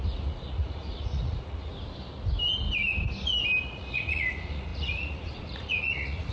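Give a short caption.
Bird chirping over outdoor ambience: short notes that drop in pitch, coming in quick clusters.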